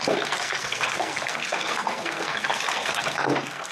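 Battered mussels deep-frying in hot oil: a steady, dense crackling sizzle.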